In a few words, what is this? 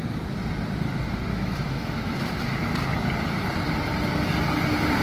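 road traffic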